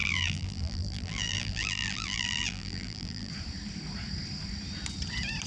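Steady high-pitched insect drone, with three bouts of short, quickly repeated animal calls and a few sharp clicks in the second half.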